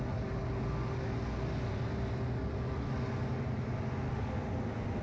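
Motor vehicle engine running steadily close by in street traffic: a loud, continuous low hum.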